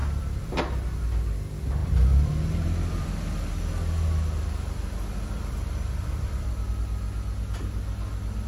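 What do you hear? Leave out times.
Mk1 Volkswagen Golf GTI engine running with a steady low drone.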